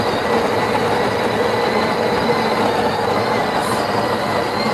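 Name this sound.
coffee grinder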